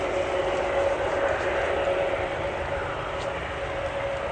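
Airbus A321neo's jet engines running at low taxi thrust, heard at a distance: a steady rushing hum with a steady whine running through it.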